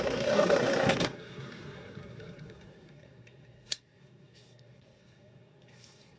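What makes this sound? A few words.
drill press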